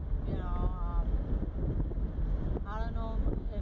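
Steady road and wind rumble inside a moving car's cabin, with wind buffeting the phone's microphone. Two short voiced sounds from the driver come about a second in and near the end.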